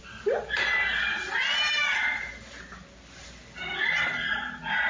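A cat meowing: a long, high call that rises and falls in pitch about a second in, and a shorter one about four seconds in.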